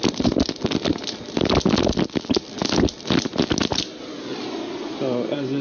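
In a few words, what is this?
electric arc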